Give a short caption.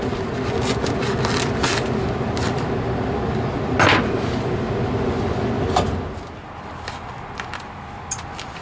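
Steady hum of an attic air handler's blower.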